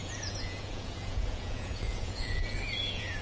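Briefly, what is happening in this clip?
Woodland birds singing and calling: many short chirps and whistles, overlapping. Underneath is a low rumble that comes and goes in gusts, like wind on the microphone.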